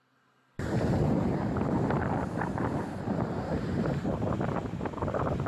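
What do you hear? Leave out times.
Sea waves breaking on a sandy shore, with strong wind buffeting the microphone.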